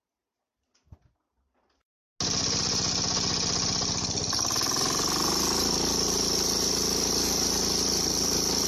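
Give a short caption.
A few faint clicks and a knock.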